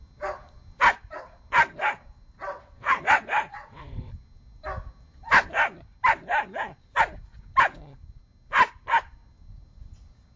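A German shepherd-type puppy play-barking at a cat: a run of short, high barks, often two or three in quick succession, that stops about nine seconds in.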